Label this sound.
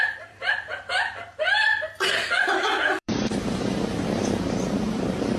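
hiccup sounds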